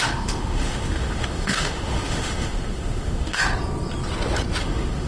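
Nerf Trio three-barrel spring blaster firing foam darts one at a time: three sharp shots, roughly one and a half to two seconds apart.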